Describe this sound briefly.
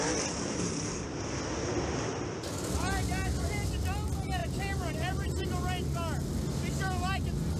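Dirt Super Late Model race car's V8 engine running, heard through the in-car camera, its note wavering up and down as it idles and rolls at low speed.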